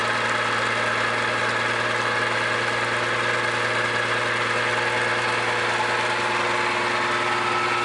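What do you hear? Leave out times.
Mercedes-Benz OM603 straight-six turbodiesel with an uprated injection pump and a Holset turbo, idling steadily just after starting.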